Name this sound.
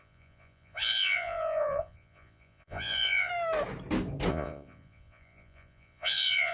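kitten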